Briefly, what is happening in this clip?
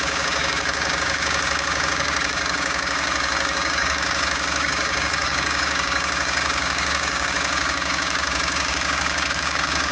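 Homemade Stirling engine built on a 100cc four-stroke dirt bike cylinder and piston, running steadily with a fast, even mechanical beat.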